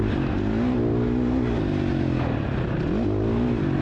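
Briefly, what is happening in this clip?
KTM 450 SX-F motocross bike's single-cylinder four-stroke engine ridden hard, its pitch rising and falling again and again as the throttle is opened and shut.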